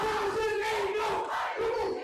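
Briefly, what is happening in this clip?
A crowd shouting and chanting together, loud and continuous in short repeated shouts, led by a man shouting into a microphone.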